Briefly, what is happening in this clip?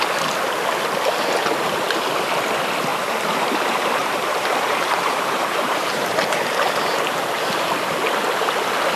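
Shallow spring creek flowing fast over weed beds, a steady, even rush of water.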